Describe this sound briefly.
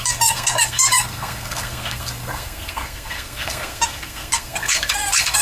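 Dog chewing a plush squeaky duck toy, squeezing out rapid runs of high squeaks in bursts.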